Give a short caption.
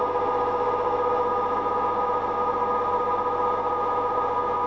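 Metal lathe running, its cutting tool turning down a metal bar for a nut.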